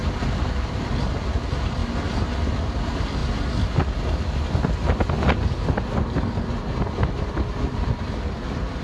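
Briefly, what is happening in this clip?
2020 BMW M2 Competition's twin-turbo inline-six under hard track driving, buried in heavy road and wind noise.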